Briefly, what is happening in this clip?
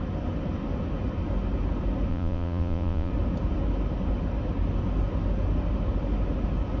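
Steady low rumbling noise.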